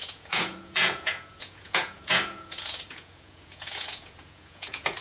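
Sharp metallic clicks and clinks of a hand wrench working the bolts that join the gearbox to the engine, tightening them to torque. They come at irregular intervals, a cluster near the end, and several ring briefly.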